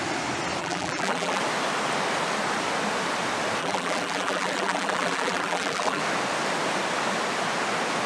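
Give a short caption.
The River Dart rushing over rocks in a steady rush of water.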